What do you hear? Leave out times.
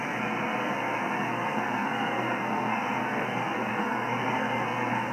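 Icom IC-7410 HF transceiver receiving on the 10-metre band in upper sideband: steady band noise and static through the receiver's narrow voice filter, with faint steady tones in the hiss.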